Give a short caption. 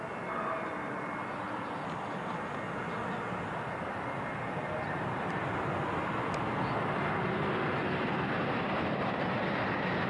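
Airbus A320neo jet engines on the takeoff roll.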